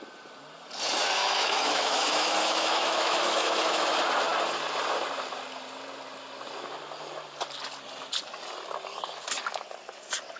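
Off-road 4x4 engines revving as a Jeep Cherokee XJ is pulled on a tow strap out of a muddy puddle, tyres churning through mud and water. The loud rushing surge starts suddenly about a second in and fades over a few seconds, and scattered sharp crackles follow near the end.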